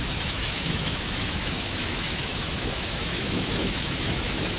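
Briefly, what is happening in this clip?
Steady rain falling.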